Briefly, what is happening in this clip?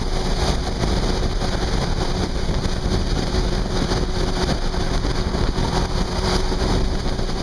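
Yamaha YZF600 inline-four motorcycle engine running at cruising speed under heavy wind and road noise from the bike-mounted microphone.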